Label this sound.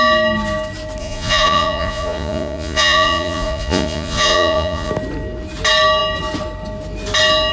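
church bell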